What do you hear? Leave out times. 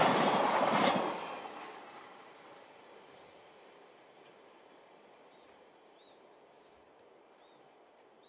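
Freight train of loaded container flat wagons rolling past, the wheels clattering in a rapid rhythm over the rail joints under a thin, high wheel squeal.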